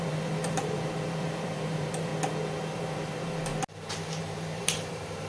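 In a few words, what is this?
computer mouse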